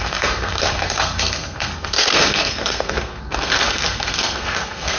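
Clear plastic packaging bag crinkling and rustling as it is handled and opened by hand, in irregular crackles with a louder burst about two seconds in.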